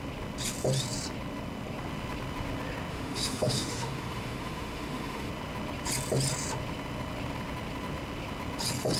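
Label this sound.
servo motor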